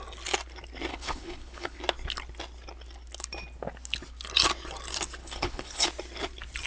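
Crispy bacon being bitten and chewed: an irregular run of crunches and crackles.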